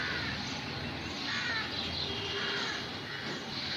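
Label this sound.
bird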